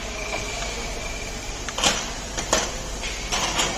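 Irregular clunks and knocks from a broken CV joint on a car's drive axle, a few sharp ones about two seconds in and a quick cluster near the end, over a steady rushing noise.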